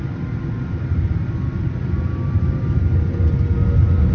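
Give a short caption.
Boeing 787 jet engines spooling up to takeoff thrust, heard from inside the cabin over the wing, with the rumble of the airliner rolling down the runway.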